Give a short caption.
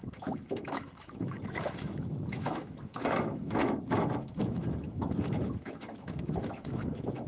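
Water splashing and trickling against an aluminum jon boat's hull, with scattered light knocks.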